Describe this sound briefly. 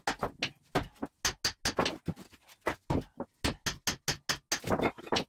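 Axe chopping and splitting short logs into kindling.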